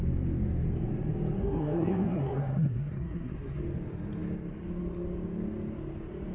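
Road traffic: cars driving past on the street. One engine speeds up and grows louder in the first three seconds, then the traffic noise eases a little.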